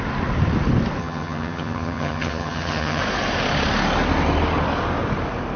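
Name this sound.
car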